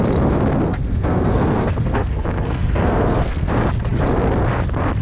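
Heavy wind buffeting and rumble on a camera microphone, surging unevenly, as from riding fast downhill on a mountain bike.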